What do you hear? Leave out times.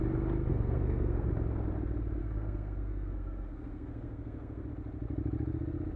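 Honda NC700's 670 cc parallel-twin engine running as the motorcycle rides a gravel track, its note rising and falling with the throttle.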